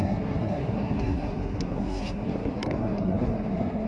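Steady road and engine noise of a car cruising at about 80 km/h on smooth new asphalt, heard from inside the cabin. A sharp click sounds about three-quarters of the way through.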